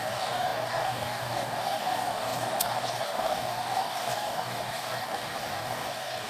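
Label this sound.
water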